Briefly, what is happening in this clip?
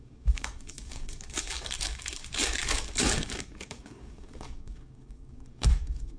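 Prizm basketball card packs being torn open.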